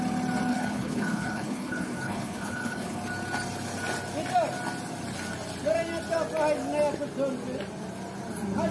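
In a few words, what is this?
forklift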